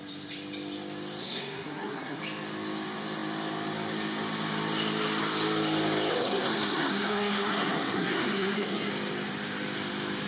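A motor vehicle's engine running steadily as it goes by, growing louder to a peak a little past the middle and then slowly fading.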